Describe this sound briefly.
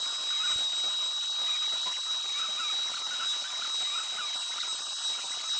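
CNC router spindle running at high speed and V-carving wood: a steady high whine over the hiss of the bit cutting.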